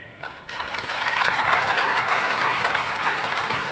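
Audience applauding, starting about half a second in and holding steady.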